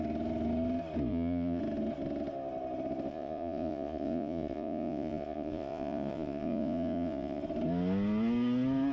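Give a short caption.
MX 100 dirt bike engine running hard at high revs.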